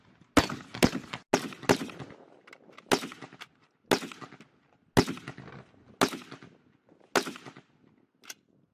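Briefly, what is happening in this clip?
Rifle fire from AR-pattern carbines.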